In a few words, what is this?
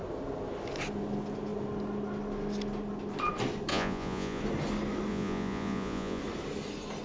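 elevator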